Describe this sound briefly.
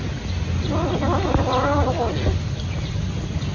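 Kittens meowing while they feed on raw meat.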